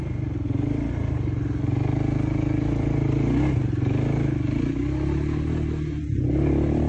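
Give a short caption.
Quad bike (ATV) engine running under the rider on a dirt trail.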